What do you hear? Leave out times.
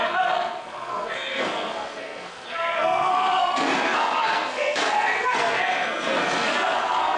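Wrestlers' bodies hitting the wrestling ring's canvas, several sharp thuds spread through, over continual indistinct shouting voices.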